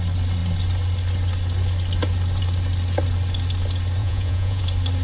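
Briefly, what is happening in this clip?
Fish roe frying in hot olive oil in a non-stick pan: a steady sizzle, with a few light clicks of tongs against the pan and a steady low hum underneath.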